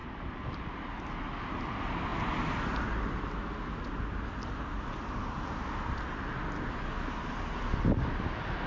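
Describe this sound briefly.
City street traffic noise.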